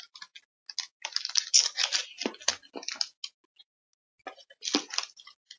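Close-up irregular crackling and clicking from a piece of hard candy and its plastic wrapper being handled, in a long cluster from about a second in and a shorter one near the end.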